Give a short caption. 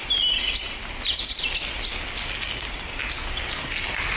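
Small birds singing with short high chirps and brief trills on and off, over a low steady rumble. A few faint clicks are heard.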